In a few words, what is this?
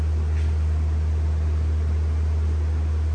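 oil filter wrench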